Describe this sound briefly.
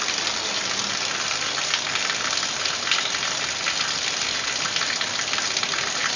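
Heavy rain falling steadily on trees and the ground: a dense, even hiss with many fine drop ticks.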